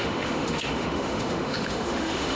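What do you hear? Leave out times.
A person chewing and biting food at close range: wet mouth smacks and many small scattered clicks over a steady low hiss.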